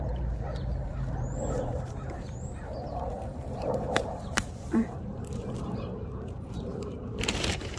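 A hand rustling through a clump of long, grass-like leaves, with two sharp clicks a little after four seconds in and a louder brief rustle near the end. A few short high bird chirps and a low steady hum sit in the background; the hum fades partway through.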